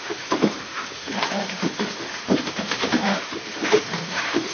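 A goldendoodle and a smaller dog play-fighting, with short, irregular growls and grunts coming every fraction of a second.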